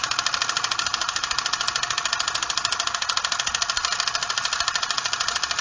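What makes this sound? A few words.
rattle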